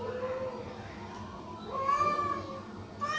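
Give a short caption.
Hungry stray cats meowing loudly for food: a string of about five long, drawn-out meows, one of them lower-pitched.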